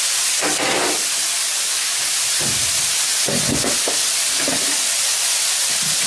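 Utensil knocks and clatter against a stainless steel pan holding grated carrots: a scrape about half a second in, then a quick run of sharp knocks around three and a half seconds in, over a steady hiss.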